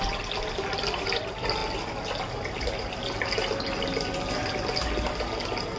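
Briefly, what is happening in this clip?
Small cement tabletop waterfall fountain running: water pouring from bowl to bowl and splashing into the basin below, a steady trickling splash.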